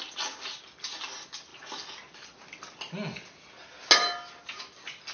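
Chopsticks clicking against ceramic bowls and a serving plate during a meal, with one louder clink about four seconds in that rings briefly. A short hummed "mm" is heard about three seconds in.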